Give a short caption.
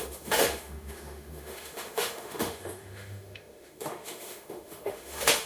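Cats pawing and clawing at a cardboard box.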